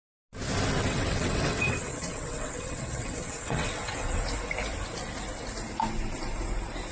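Sugar-and-water syrup for apricot jam bubbling at a boil in a stainless steel pot, a steady sizzling hiss after a brief silent cut. There is a small click about three and a half seconds in and a sharper click about five and a half seconds in.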